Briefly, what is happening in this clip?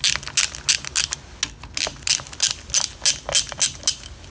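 Ratchet wrench clicking as it loosens the steering box's top-cover bolts a little at a time against spring pressure under the cover.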